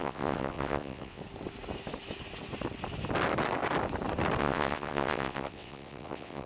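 Skid-steer loader engine running while a large round disc attachment on its front drags over loose gravel and dirt, a dense crunching and scraping of stones. It grows louder from about halfway and cuts off suddenly near the end.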